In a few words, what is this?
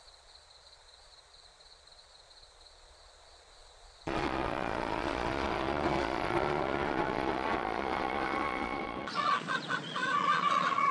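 sound samples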